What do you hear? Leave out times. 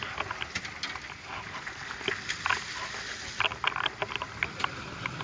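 Sea water washing and splashing against a fishing boat's hull, with many irregular sharp clicks and knocks.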